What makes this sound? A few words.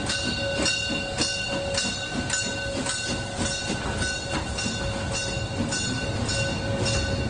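locomotive bell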